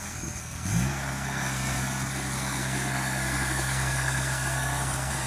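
Rice combine harvester's engine running; about half a second in it revs up briefly and then holds a steady, louder working speed.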